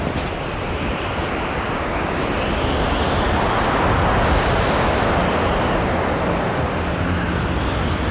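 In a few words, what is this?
wind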